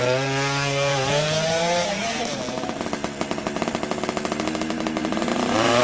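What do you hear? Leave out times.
Suzuki AX100's single-cylinder two-stroke engine accelerating hard on a drag-strip launch, its pitch climbing and dropping back at each gear change.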